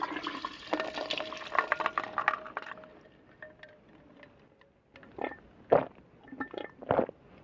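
Milk tea poured from a bottle into a large glass over ice, with ice cubes clinking and a steady pouring tone, for about three seconds. After a short lull come several separate gulps as it is drunk from the glass.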